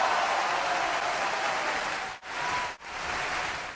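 A steady rushing noise with no clear pitch, dipping briefly twice near the end and cutting off suddenly.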